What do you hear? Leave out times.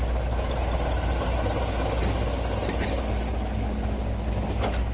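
Heavy diesel train engine running steadily with a deep, even drone.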